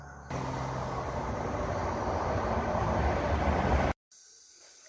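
Rumbling handling noise on a phone's microphone as it is picked up and carried, growing louder for about three and a half seconds before cutting off abruptly.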